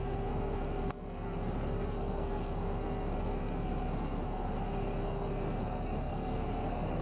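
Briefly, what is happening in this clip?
Volvo B7RLE bus's 7-litre six-cylinder diesel engine idling steadily with the bus stationary, heard from inside the passenger saloon.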